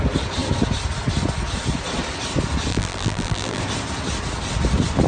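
Hand wet-sanding of cured polyester body filler on a car body panel with a foam sanding block and wet sandpaper: a continuous abrasive rubbing made of quick repeated strokes.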